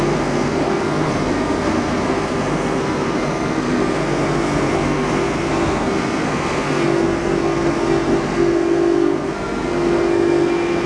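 Electric motor of a workshop wire-brush wheel running with a steady hum and whir. The hum drops slightly in pitch about six and a half seconds in and breaks up several times after that.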